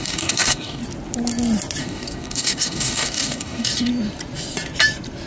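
Cleaver slicing through crisp pork crackling, the skin crunching and crackling in a few short bursts, with one sharp crack about five seconds in.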